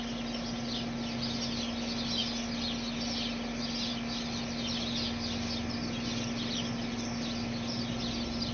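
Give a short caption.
Small birds chirping continuously in a busy chorus over a steady low hum.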